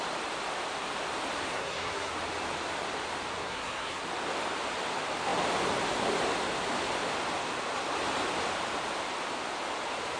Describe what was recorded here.
Sous le pont ferroviaire de Vions, à l'écoute des remous du fleuve autour des piles du pont, belle vue en perspective à cet endroit près d'une règle de mesure du niveau.